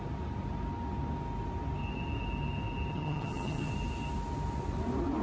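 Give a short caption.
Interior of a London Underground Central Line 1992-stock train standing at the platform. There is low rumbling noise with a steady electrical whine.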